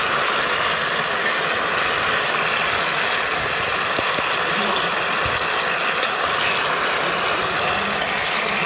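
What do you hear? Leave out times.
Char siu pork sizzling in bubbling sauce in a rice cooker's non-stick inner pot, a steady hiss, with a few sharp clicks of wooden chopsticks against the pot.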